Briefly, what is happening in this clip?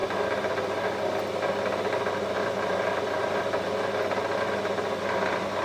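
Scrap wire stripping machine driven by a 1 HP electric motor, running steadily with a constant hum.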